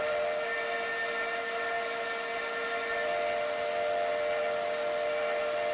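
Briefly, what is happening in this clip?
Steam locomotive chime whistle sounding a chord of several tones in two long blasts.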